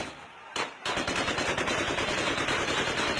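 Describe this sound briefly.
Heavy gunfire: a few separate shots.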